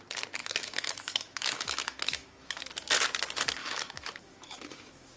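Plastic snack bag crinkling and rustling as hands pull at it, struggling to get it open. The crinkling is loudest about three seconds in and softer after that.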